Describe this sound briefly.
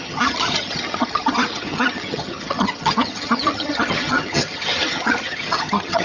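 A flock of domestic ducks quacking, many short calls one after another.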